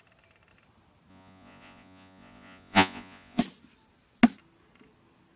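Three loud, sharp knocks or thuds in quick succession, about half a second to a second apart, starting about three seconds in over a faint outdoor background.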